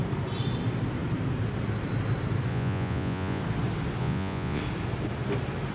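Steady low rumble of street traffic, with a brief high squeal about four and a half seconds in.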